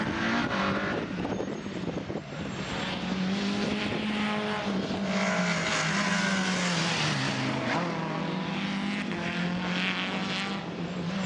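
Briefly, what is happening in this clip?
Renault Clio rally car engine revving hard as the car is driven through the course.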